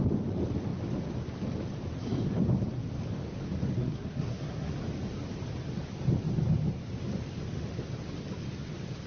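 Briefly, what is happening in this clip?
Thunder rumbling again and again over steady rain during a night thunderstorm.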